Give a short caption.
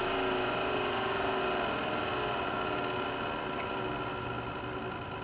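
Hoover Convertible U4127 upright vacuum's motor and fan winding down after being switched off, the whine falling steadily in pitch and fading away.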